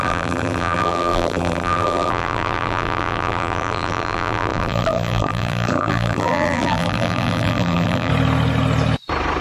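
Truck engine running steadily, with a reversing alarm beeping three times about a second apart at the start. A short voice-like gliding exclamation and a few sharp clicks come in the middle.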